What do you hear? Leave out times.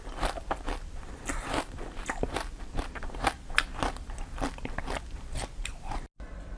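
Close-miked crunching and biting of frozen basil-seed ice cubes, many sharp cracks in quick, uneven succession.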